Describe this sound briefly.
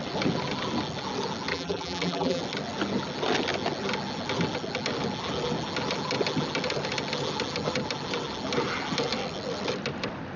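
Fishing reel being cranked to wind fresh line onto its spool: a steady, fast run of fine gear clicks and ratcheting.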